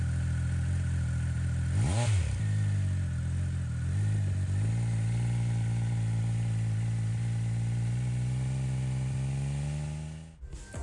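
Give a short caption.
Triumph Speed Triple 1200 RS inline three-cylinder engine idling through an SC-Project SC1-R GT carbon slip-on silencer.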